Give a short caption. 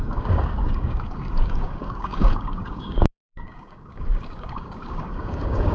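River water lapping and trickling right at a camera held just above the surface, with scattered small splashes and ticks.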